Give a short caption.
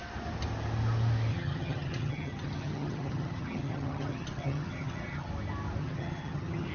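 A motor vehicle's engine running in a parking lot.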